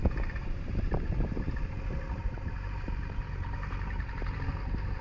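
Uneven low rumble of wind on the microphone, over the steady drone of farm tractor and backhoe loader diesel engines running.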